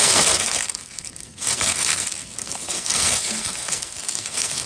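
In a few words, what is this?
footsteps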